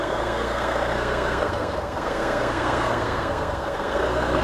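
Hero Xpulse 200 4V motorcycle's single-cylinder engine running steadily.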